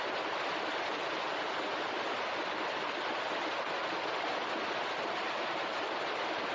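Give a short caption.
Steady rush of a small waterfall splashing into a rocky pool: an even, unbroken hiss of falling water.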